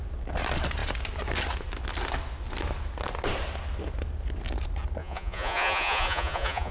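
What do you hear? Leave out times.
Handling noises from working a sheet of paint protection film on a car hood.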